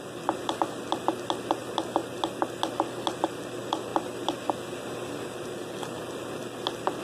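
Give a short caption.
Plastic menu buttons on a Walkera Devo 10 radio-control transmitter clicking as they are pressed to scroll through settings.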